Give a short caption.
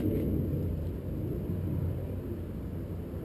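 Steady low outdoor background rumble.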